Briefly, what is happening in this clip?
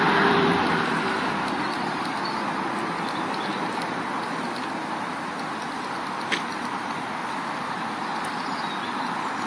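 Outdoor morning ambience: a steady background hiss of distant road traffic.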